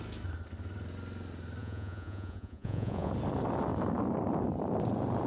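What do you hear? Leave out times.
Motorcycle engine running at low speed with a low steady hum.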